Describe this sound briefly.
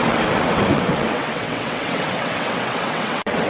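Sea surf breaking and washing against a rocky shore: a steady rush of water noise.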